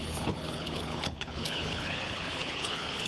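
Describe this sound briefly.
Jingling and rustling of a police officer's keys and duty gear against a body camera as he moves about and gets in and out of a Ford police SUV, with the vehicle's engine running.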